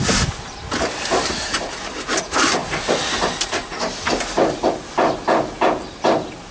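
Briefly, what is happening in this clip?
Hand tools working a small nut on a truck's steering-column turn-signal switch.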